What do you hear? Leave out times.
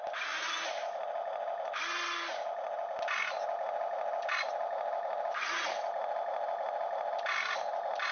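Huina remote-controlled toy excavator working.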